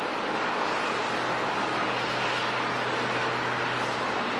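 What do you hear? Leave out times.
Airliner jet engines running: a steady, even rush of noise.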